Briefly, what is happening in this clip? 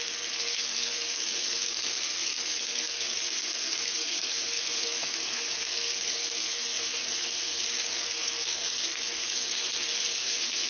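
Flour-dredged squirrel pieces frying in shallow hot oil in a pan: a steady sizzling hiss dotted with small crackles and pops.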